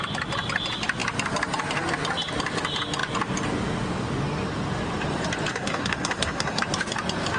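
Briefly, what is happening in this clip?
An engine running steadily with a fast, even pulse, among street noise, with a few short high-pitched tones here and there.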